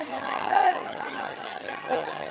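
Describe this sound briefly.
Crowd chattering and shouting all at once, with a few louder calls rising above the babble.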